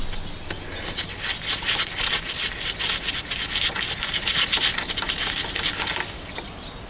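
Spark plug being unscrewed from a Caterpillar pony (starting) motor: faint, irregular scraping and ticking of the tool and threads that stops about five and a half seconds in.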